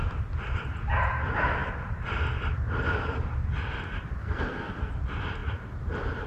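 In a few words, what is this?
dog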